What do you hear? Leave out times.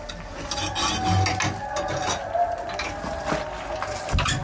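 Scattered metal clanks and scraping around a coal-fired central-heating boiler whose firebox and door are caked with tar.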